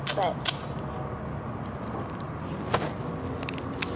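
Handling noise from a roll of tape being worked around a tool: a few sharp clicks and brief rasps, the loudest about three seconds in.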